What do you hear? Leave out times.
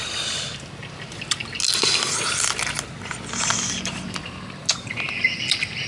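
Grilled crab being eaten by hand: a series of sharp cracks and clicks of crab shell breaking, with wet chewing and picking sounds between them.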